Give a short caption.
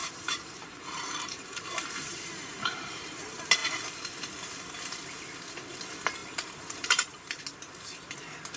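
Egg omelette sizzling in a nonstick frying pan, with a metal spatula scraping and tapping against the pan at irregular moments as the omelette is folded and turned.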